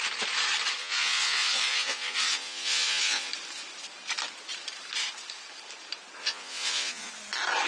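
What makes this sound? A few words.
handling noise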